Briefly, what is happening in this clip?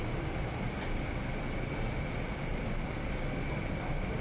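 Steady room noise: a low hum and rumble with a thin, steady high whine, and a few faint clicks.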